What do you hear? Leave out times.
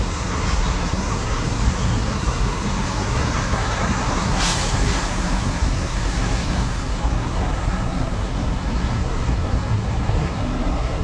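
Steady rumble of city road traffic, with a few short sharp clicks.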